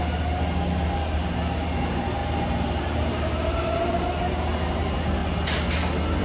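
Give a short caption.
Taipei Metro Bannan line train pulling in alongside the platform and slowing to a stop, its motor whine sliding in pitch over a steady low hum.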